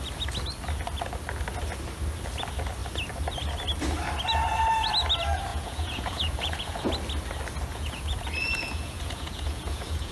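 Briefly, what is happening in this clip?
Ducklings feeding from a plastic basin: faint rapid ticking of bills pecking grain against the plastic, with runs of high peeping.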